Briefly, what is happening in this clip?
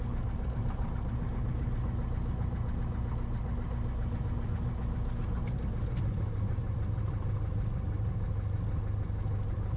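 Cessna 172's piston engine running at low taxi power, a steady drone heard from inside the cockpit as the propeller turns slowly.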